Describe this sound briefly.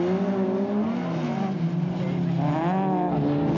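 Several folk-race (jokkis) cars' engines running flat out on a gravel track, their pitch climbing and dropping with each gear change and throttle lift.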